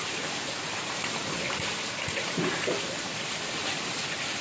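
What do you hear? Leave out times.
A thin plastic bag crinkling and rustling as it is handled, with a scatter of sharp clicks and taps.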